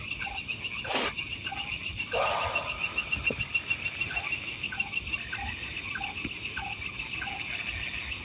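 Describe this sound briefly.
Night chorus of insects trilling steadily, with frogs calling in short, evenly repeated notes.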